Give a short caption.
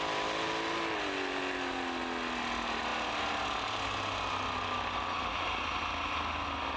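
A 305 sprint car's small-block V8 engine, loud and heard from the open cockpit at speed.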